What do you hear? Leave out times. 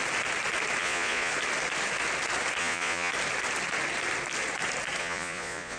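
Audience applauding.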